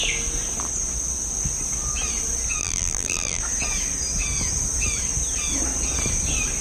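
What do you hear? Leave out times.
Rural outdoor ambience of many birds chirping in quick repeated calls over a steady high-pitched whine.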